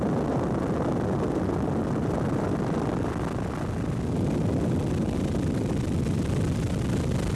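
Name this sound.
aircraft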